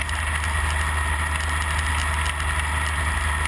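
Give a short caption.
Midget race car engine heard from an onboard mic, running loud and steady as the car laps the dirt track.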